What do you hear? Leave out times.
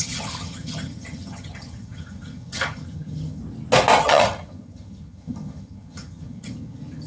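Dishes being washed by hand at a sink: water running, with small clinks and knocks of plates and cutlery.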